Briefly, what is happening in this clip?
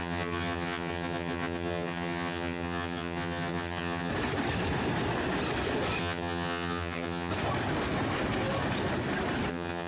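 Freight train cars rolling past close by: a steady, loud rumble of steel wheels running on the rails.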